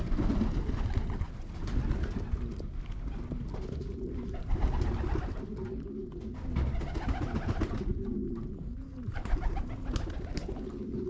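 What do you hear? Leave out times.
Several domestic pigeons cooing over and over, their low rolling coos overlapping.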